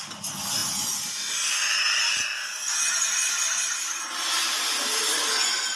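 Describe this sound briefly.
Metalworking sounds: hammer blows on steel.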